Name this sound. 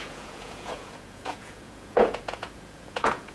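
footsteps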